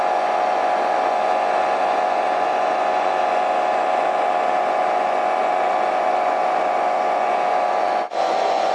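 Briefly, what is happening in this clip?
Powered paraglider trike's engine and propeller running steadily in flight.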